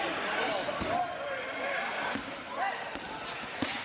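Dodgeballs smacking onto a hardwood gym floor and into players: several sharp hits, the loudest just before the end, over players' shouts and calls in a large gym hall.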